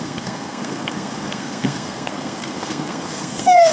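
Four-week-old puppy lapping at liquidised food in a dish: faint, scattered small licking clicks. Near the end it gives one short, high whimper that falls in pitch.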